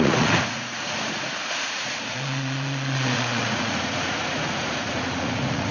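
1997 Land Rover Defender 90's V8 engine pulling the truck through a deep mud puddle, with muddy water splashing and sloshing around the tyres. The engine note swells about two seconds in.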